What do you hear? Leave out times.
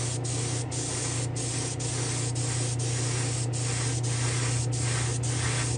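Compressed-air spray gun hissing as it sprays 2K urethane clear coat, the hiss broken by many short pauses between passes, over a steady low hum.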